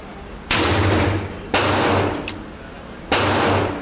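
Ruger Security Six revolver firing three .357 Magnum rounds (Geco): two shots about a second apart, then a third after a longer pause. Each is a sharp, loud blast followed by a long echo in an indoor range.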